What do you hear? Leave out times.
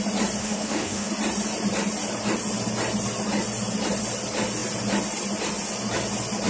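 Autoprint sheet-fed offset printing press running steadily: a constant hum and hiss with regular, even clicking of the machine.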